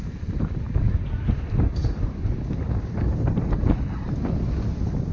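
Wind buffeting the microphone of a helmet-mounted camera on a mountain bike riding fast down a dirt trail, over a steady rumble of tyres on the ground. Frequent clicks and knocks come from the bike rattling over bumps.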